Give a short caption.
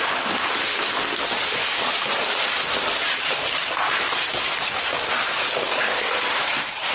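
A miniature bull terrier chewing and tearing apart a box: continuous dense crackling and ripping.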